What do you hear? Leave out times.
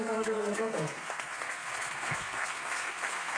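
Audience applauding steadily in a theatre.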